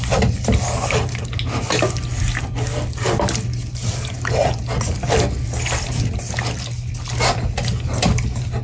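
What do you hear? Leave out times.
Gloved hand squishing and turning seasoned raw chicken pieces in a stainless steel pot, making irregular wet squelches and soft knocks.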